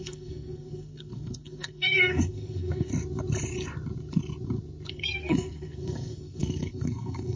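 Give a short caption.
Two cats in a standoff, a white Persian and a tabby street cat, yowling.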